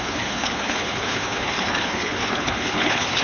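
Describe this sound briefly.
Ford F-150 pickup driving slowly past close by, engine running with tyres hissing on wet pavement. It grows louder as the truck nears.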